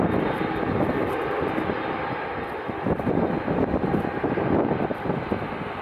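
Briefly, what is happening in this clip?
Twin jet engines of a Boeing 757 airliner running on the runway, a loud steady rush with gusting wind on the microphone.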